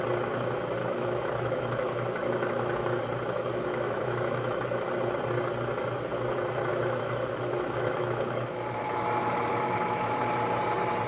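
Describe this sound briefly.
Vertical milling machine running as an end mill cuts a 5 mm keyseat into a shaft: a steady mechanical whine with several held tones.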